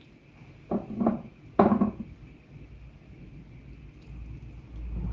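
Silicone spatula spreading a wet, pasty marinade over fish in a glass bowl: three short scrapes close together, about a half to one and a half seconds in, then a low rumble of handling near the end.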